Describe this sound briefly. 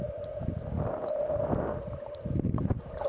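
Muffled water noise from a camera held underwater while snorkeling: irregular swishing and gurgling rushes of water over a steady low tone.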